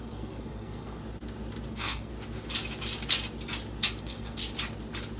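A hand rubbing salt and pepper into raw trout fillets on a foil-lined baking tray. Starting about one and a half seconds in comes an irregular string of soft rubbing and crinkling noises as the fish is pressed and pushed over the aluminium foil.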